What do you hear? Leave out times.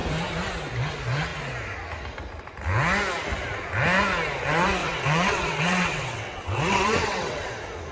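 A small engine revved again and again in quick blips.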